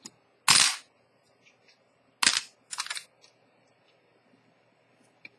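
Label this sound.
tweezers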